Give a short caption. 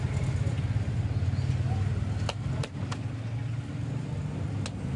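Street traffic with a motor vehicle's engine running close by: a steady low hum.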